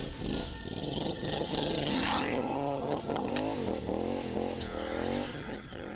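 Triumph bobber motorcycle engine revving hard as the bike passes close by on grass, its rear wheel throwing up turf. The engine note rises and falls in several quick surges from about two and a half seconds in.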